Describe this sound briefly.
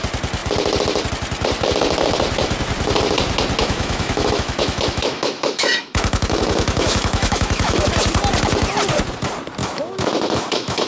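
Sustained automatic machine-gun fire in long, rapid bursts.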